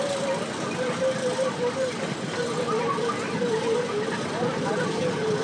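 A motor or engine running steadily, its hum wavering slightly in pitch, with voices in the background.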